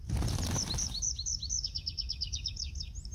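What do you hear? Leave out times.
Tree pipit singing.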